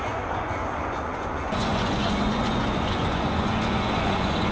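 Heavy-haul semi tractor's diesel engine running steadily, with a deep, even rumble. About two seconds in it becomes louder and closer, with a steady low hum.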